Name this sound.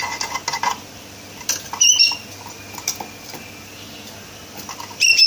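finch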